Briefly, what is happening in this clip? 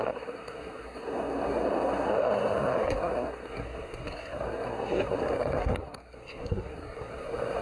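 Wood campfire in a folding steel fire stand burning down to embers, with a few sharp pops and a rushing noise that swells and fades several times.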